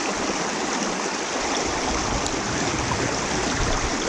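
Shallow rocky creek rushing steadily over riffles, with two faint clicks, one midway and one near the end.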